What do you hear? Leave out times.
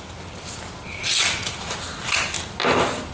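Aluminium foil tape being handled and peeled from its backing: scattered short crinkles and clicks.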